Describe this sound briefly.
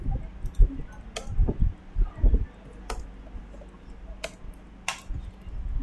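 Computer mouse clicks and keyboard keystrokes, scattered and irregular, over a faint steady hum.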